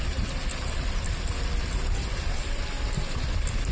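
Steady outdoor background noise: an even hiss with wind rumbling unevenly on the microphone, and no train passing.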